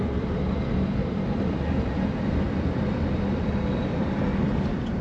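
1966 AMC Marlin's engine pulling in first gear, heard from inside the cabin: a steady low drone with road noise.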